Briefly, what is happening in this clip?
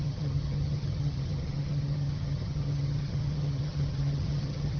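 A heavy truck engine, most likely the fire engine's, runs with a steady low drone.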